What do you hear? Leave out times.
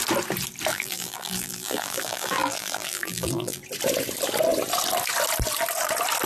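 A stream of running water pouring over small potatoes and leafy greens on a plate and in a steel bowl as they are rubbed clean by hand.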